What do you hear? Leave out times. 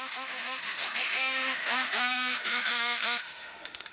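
Small two-stroke fuel engine of a radio-controlled racing boat running at high revs, its pitch surging up and down in quick repeated arcs.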